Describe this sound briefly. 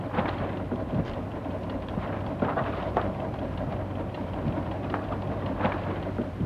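Steady crackling hiss with scattered small clicks over a constant low hum: the surface noise of a worn 1940s optical film soundtrack, with no dialogue.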